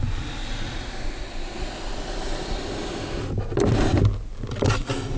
Sound effects > Objects / House appliances
Wooden Drawer 13
drawer, open, wooden